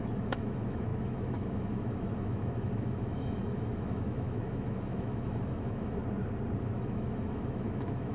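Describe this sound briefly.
Steady engine hum and road noise of a slowly moving car, heard from inside its cabin.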